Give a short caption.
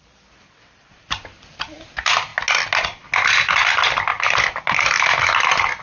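Wooden toy pieces clattering in a quick, irregular run of clicks and knocks as a toddler handles a wooden pound-a-ball tower.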